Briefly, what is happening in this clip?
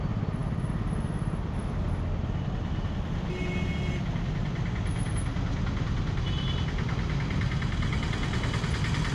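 Motorcycle riding in city traffic: steady, loud wind and engine rumble picked up by a helmet-mounted camera, with a few brief beeps from the surrounding traffic.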